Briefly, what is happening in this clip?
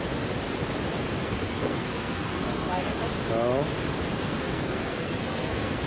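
Steady roar of Niagara Falls: an even, unbroken rushing of falling water.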